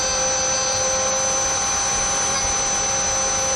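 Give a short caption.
Dremel rotary tool in a drill-press stand, used as a mini milling machine, running with a steady high whine while its bit cuts a slot in a plastic sheet; the pitch wavers slightly as the cut loads the motor.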